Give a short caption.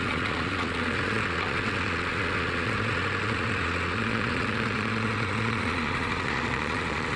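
Tractor-loader backhoe's diesel engine running steadily at an even speed.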